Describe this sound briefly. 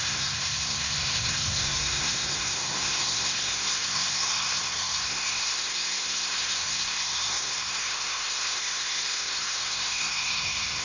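Ryobi 40V brushless battery chainsaw running as it cuts into a small tree trunk: a steady whirring hiss of the motor and chain.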